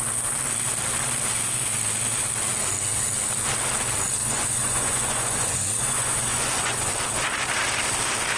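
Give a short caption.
Multirotor drone's electric motors and 15x5.5 propellers humming steadily in flight, heard up close from a camera on the frame.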